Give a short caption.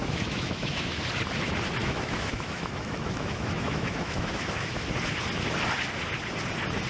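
Rocket motor firing close to the camera.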